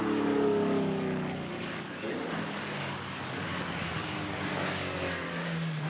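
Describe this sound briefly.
Race cars driving hard through a bend one after another, their engines revving up and dropping in pitch again and again as they shift gears and lift off.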